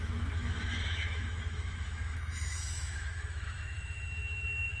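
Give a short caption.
Amtrak passenger train rolling away on the rails.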